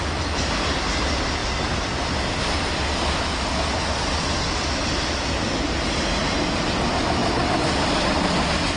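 Autorack freight cars of a Norfolk Southern train rolling slowly past: a steady rumble of steel wheels on rail.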